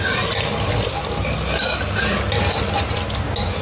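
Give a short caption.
A metal ladle stirring thick mutton stew in an open pressure cooker, clinking sharply against the pot several times, over the steady sizzle of the stew cooking down to dry off its extra water.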